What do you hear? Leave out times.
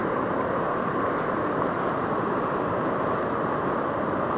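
Steady roar of ocean surf mixed with wind on a beach, even in level with no breaks.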